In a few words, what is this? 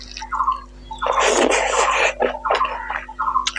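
chewing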